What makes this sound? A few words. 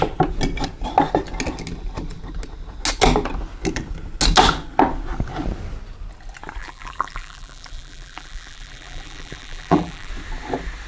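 soda can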